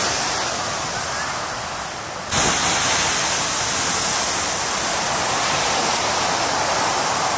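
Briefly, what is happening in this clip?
Heavy ocean surf breaking and rushing, with wind on the microphone.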